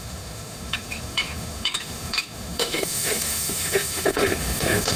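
Metal spatula scraping and knocking against a metal wok while sliced shallots and garlic are stir-fried in hot oil. The oil sizzles underneath, and the sizzle gets louder about halfway through.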